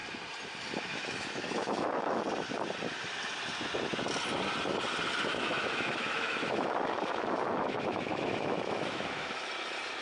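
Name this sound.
wind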